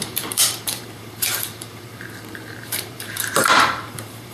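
Scissors snipping through ribbon: several short, sharp cuts, the loudest about three and a half seconds in.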